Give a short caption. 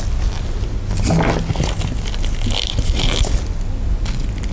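Eggshell being chipped and peeled off an egg with a thin metal blade: faint crackling and crinkling.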